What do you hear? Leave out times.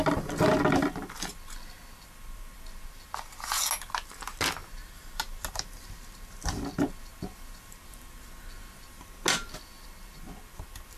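Small hand tool and fingers working on a portable radio's casing as its speaker is pried loose.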